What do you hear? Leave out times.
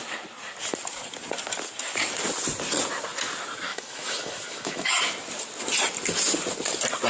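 Pet dogs play-fighting close up: scuffling with short, irregular dog vocal bursts.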